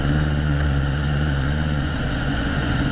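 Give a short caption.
Piper Colt's Lycoming O-235 four-cylinder engine and propeller running at a steady cruise setting in flight, heard from outside the cabin as an even, unchanging drone.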